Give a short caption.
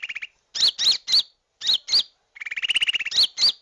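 Bird-trapping lure call.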